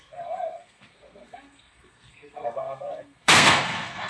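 A single shotgun shot about three and a half seconds in, by far the loudest sound, tailing off in a short echo.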